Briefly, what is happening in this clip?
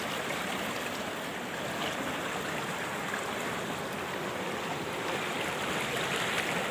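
Steady rush of muddy floodwater in a swollen stream in spate, an even noise.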